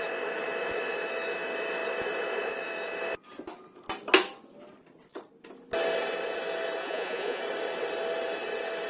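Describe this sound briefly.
Sliding table saw running with a steady whine while a square wooden post is pushed through it for shallow crosscuts, heard in three stretches that start and stop abruptly. Between them, sharp knocks and clatter of wood being handled on the saw table.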